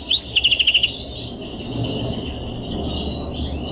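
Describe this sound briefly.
European greenfinch singing.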